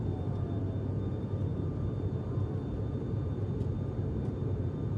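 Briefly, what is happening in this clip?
Cabin of an ATR 72-600 turboprop in flight: a steady, even drone from the turboprop engines and propellers at climb power after takeoff, heard from inside the passenger cabin beside the engine.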